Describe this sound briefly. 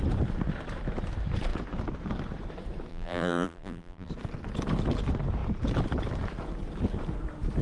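Wind buffeting the microphone over the rumble and rattle of a mountain bike riding down a dirt trail.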